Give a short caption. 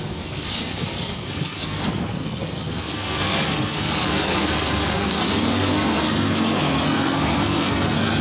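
Motorboat engine running under way, with wind and water rushing past the hull.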